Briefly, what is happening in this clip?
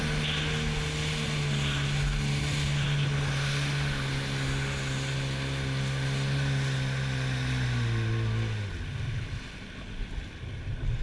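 Jet ski engine running steadily.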